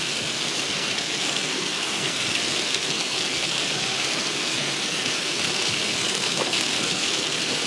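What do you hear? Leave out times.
Heavy rain hitting a car's windshield and roof, heard inside the cabin: a steady, dense hiss with no let-up.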